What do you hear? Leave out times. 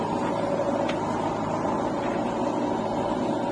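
Diesel engines of a JCB 3DX backhoe loader and an Eicher tractor running steadily side by side, a constant engine drone with no change in pitch.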